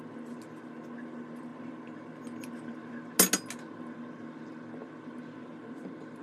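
A metal saucepan set down on a gas stove grate with one sharp clank about halfway through, then a few quieter metal clinks near the end, with a stainless steel bowl of ganache being stirred with a silicone spatula in between. A steady low hum runs underneath.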